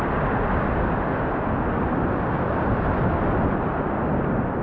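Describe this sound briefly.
Whitewater rapids rushing loudly around a solo open canoe.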